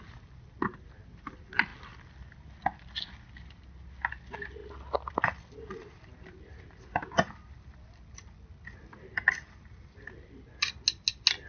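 Salad being tossed with wooden chopsticks in a plastic basin: scattered light clicks and taps among the leaves. Near the end comes a quick run of sharper clicks as metal tongs are worked in the bowl.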